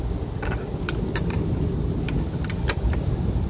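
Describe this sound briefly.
Small metal parts and tools clinking and clicking irregularly as they are handled while a steering damper is fitted to an electric scooter, over a low steady background rumble.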